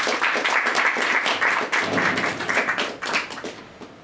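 Small audience applauding: a dense patter of hand claps that thins out and fades near the end.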